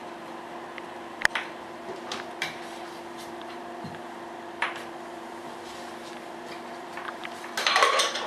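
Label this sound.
air hockey table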